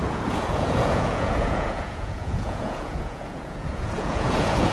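Small waves breaking and washing on a sandy beach, with wind buffeting the microphone in gusts; a wash swells up near the end.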